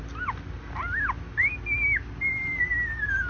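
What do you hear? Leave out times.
Newborn pit bull puppies squeaking and whimpering in short, high cries that rise and fall in pitch.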